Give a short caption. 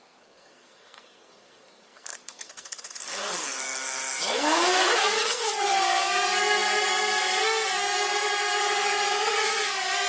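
A small quadcopter drone's motors spin up with a steeply rising whine.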